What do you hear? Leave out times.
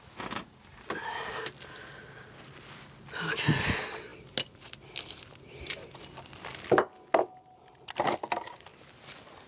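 Scattered metallic clinks and knocks of a heavy truck driveshaft's U-joint, clamps and bolts being handled and fitted at the transmission yoke.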